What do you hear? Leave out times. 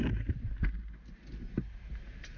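Steady low rumble of a fire engine running, with wind on the microphone and scattered knocks and clunks of gear being handled.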